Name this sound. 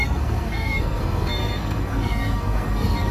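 truck beeper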